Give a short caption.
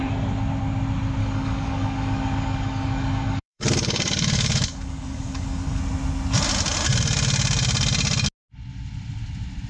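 Heavy diesel engine running steadily.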